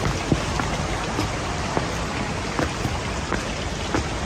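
Footsteps of hikers walking over sandstone rock: sharp ticks and scuffs of boots, roughly one every half second to second, over a steady hiss.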